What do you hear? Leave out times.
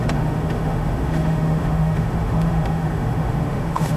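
Low steady hum of a car idling, heard from inside the cabin. A few sharp clicks.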